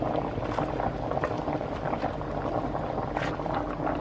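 Pot of pork sinigang broth at a rolling boil, bubbling and popping steadily.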